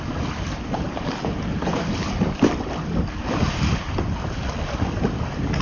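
Wind buffeting the microphone over choppy sea water lapping and splashing against a kayak, with a few short splashes.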